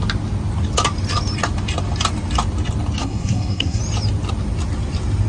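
A raccoon crunching and chewing pieces of dry kibble-like food taken from a person's palm: irregular crisp crunches and clicks, about two or three a second.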